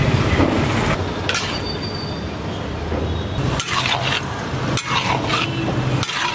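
Steel spatula scraping and tossing chicken pieces around a large iron wok over a steady sizzle, with a few sharp metal clacks as the spatula strikes the pan.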